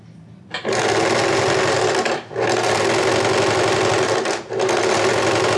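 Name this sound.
sewing machine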